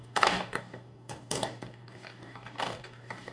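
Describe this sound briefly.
Clear plastic clamshell packaging crackling and clicking as memory sticks are pried out of it: irregular sharp clicks.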